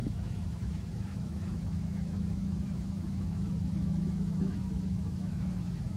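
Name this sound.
motor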